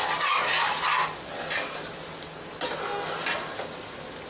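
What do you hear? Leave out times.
A metal slotted spoon stirs mutton curry in an aluminium pressure cooker, scraping and clinking against the pot in bursts.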